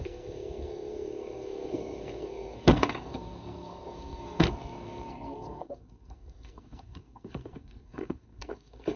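Motor of a Kobalt 24V cordless tool humming steadily, with two sharp knocks about two and a half and four and a half seconds in; the hum stops about five and a half seconds in, leaving scattered light taps and clicks.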